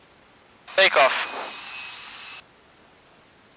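A short, loud burst of a man's voice over the cockpit radio about half a second in, clipped and unclear. It trails into a band of hiss with a faint steady high tone that cuts off suddenly about two and a half seconds in, like a radio transmission ending. The rest is low steady hiss on the headset line.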